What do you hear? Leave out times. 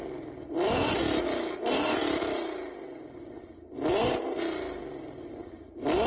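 Mustang GT's 5.0 V8, through catless headers, a Corsa double H pipe and a Corsa Extreme cat-back exhaust, revved in short blips while standing.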